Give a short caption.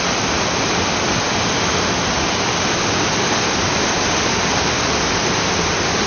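Mountain river rushing over rapids between boulders, a steady dense water noise.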